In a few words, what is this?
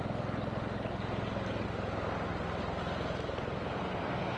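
ship engine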